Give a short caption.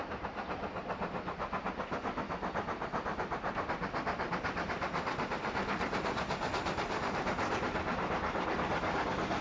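A steam-hauled train of coaches rolling past, wheels clicking over the rail joints.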